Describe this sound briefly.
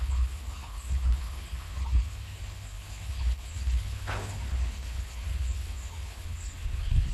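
Outdoor rural ambience: birds chirping faintly and high.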